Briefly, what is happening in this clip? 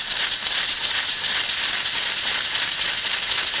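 Scale model Waller horizontal engine running on compressed air.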